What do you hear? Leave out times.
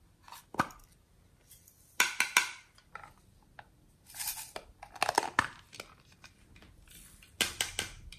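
Small plastic and metal containers being handled and opened by hand: a series of separate clicks, scrapes and rustles.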